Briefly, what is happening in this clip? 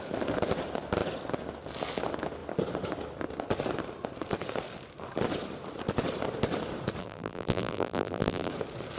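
Broekhoff Crown Majestic 281-shot consumer firework cake firing in a rapid, unbroken volley of shots and bangs.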